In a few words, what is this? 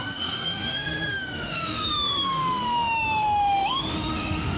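siren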